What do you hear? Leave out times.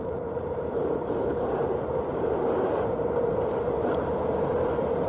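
ChS7 electric locomotive and its passenger train approaching on the rails: a steady rumble and rush with a droning hum, gradually growing louder.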